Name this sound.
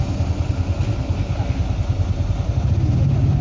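vehicle engine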